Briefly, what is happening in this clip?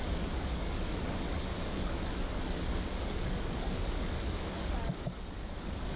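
Upper Mesa Falls, a large waterfall on the Henrys Fork, giving a loud, steady, even rush of falling and churning water.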